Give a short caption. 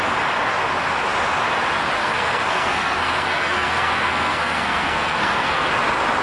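Distant jet engines of an Airbus A319 (CFM56 turbofans) during its landing rollout and taxi. They make a steady, even noise with no distinct tones.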